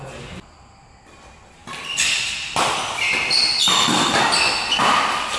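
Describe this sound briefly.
Badminton rally.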